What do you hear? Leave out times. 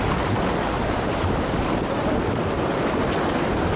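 Loud, steady rush of river rapids splashing close to the microphone as a raft runs down a rocky stretch of river.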